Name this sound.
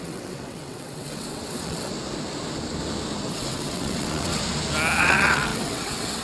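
4WD engine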